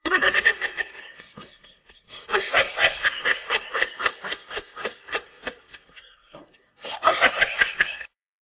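Laughing in three stretches of rapid pulses, each ending abruptly.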